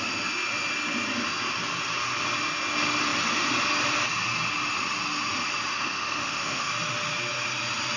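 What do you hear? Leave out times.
CNC router spindle running steadily with a high whine while its tapered carving bit cuts a 3D relief into wood.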